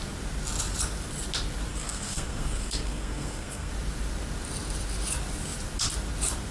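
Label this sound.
carving knife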